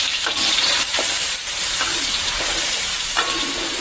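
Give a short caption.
A spoon clicking and scraping in a glass jar.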